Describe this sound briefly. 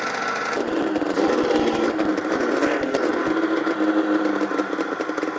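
Two-stroke Polaris snowmobile engine running on a stand with its coolant hoses looped straight back into the motor and no cooler, so it is heating up as it runs.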